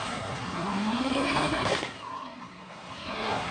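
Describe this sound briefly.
Drift car engines revving hard in quick rising and falling sweeps as the cars slide sideways, with tyres skidding on wet tarmac.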